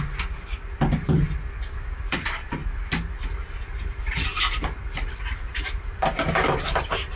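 Gloved hands handling a cardboard trading-card box and its foam insert: scattered taps, knocks and rubbing, with one sharp knock just under one and a half seconds in and a short rustle of handling about four and a half seconds in, over a low steady hum.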